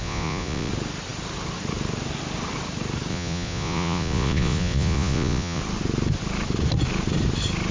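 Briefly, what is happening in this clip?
Domestic cat purring close to the microphone, a soft, steady low rumble.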